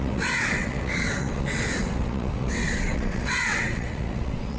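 A crow cawing, about six short harsh calls at uneven intervals, over a faint steady low hum.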